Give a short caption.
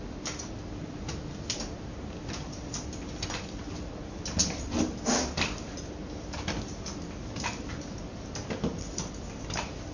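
Forearm crutch tips and shoes tapping and scuffing on a hard floor in an irregular walking rhythm as a person walks with two crutches and leg orthoses.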